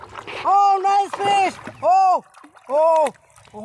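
A person calling out a drawn-out, excited "oh" about five times, rising and falling in pitch. Between the calls, water splashes and churns as a hooked fish thrashes at the surface.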